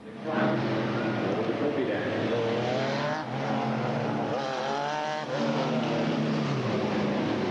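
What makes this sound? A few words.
race car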